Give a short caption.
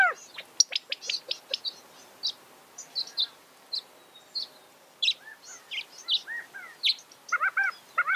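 California quail calling: loud, arching notes in short groups of two to four, over rapid high chirps and trills of small songbirds.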